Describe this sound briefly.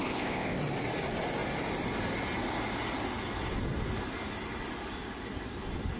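Express passenger coaches passing at speed.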